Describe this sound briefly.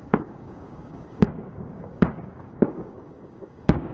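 Aerial firework shells bursting: seven sharp bangs at uneven intervals, each trailing off in a short echo, over a steady low background hiss.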